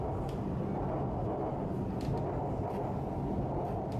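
Steady running noise of a Shanghai Metro Line 9 train at speed, heard inside the carriage, with a few brief clicks over it.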